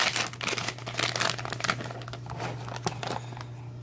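Soft-plastic lure bag crinkling as it is opened by hand and a crawfish bait is pulled out. The rustling is busiest in the first second or so, then comes in fewer, scattered crackles over a steady low hum.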